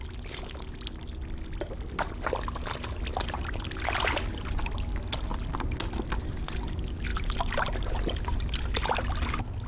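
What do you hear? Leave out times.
Water splashing and pouring, broken by many small knocks and splashes.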